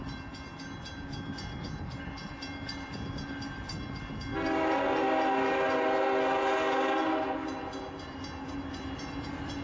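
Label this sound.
train horn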